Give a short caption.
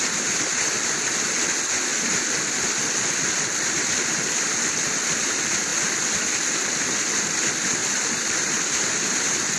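Small waterfall pouring steadily down a rock face, a continuous loud rush of water.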